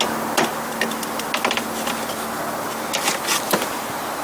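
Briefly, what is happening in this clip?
A few light, irregular clicks and knocks.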